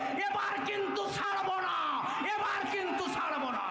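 A man's voice preaching loudly through a public-address microphone, in long drawn-out phrases that glide up and down in pitch.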